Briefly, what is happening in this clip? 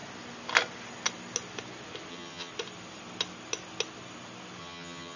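Metal clinks and taps as tools knock against a coil spring compressor and strut.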